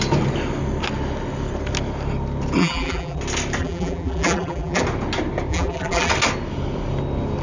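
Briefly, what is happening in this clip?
Scrap metal clanging and clattering in irregular bangs as pieces are pulled off a trailer and tossed onto the ground, with an engine running steadily underneath.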